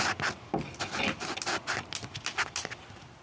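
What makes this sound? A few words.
campfire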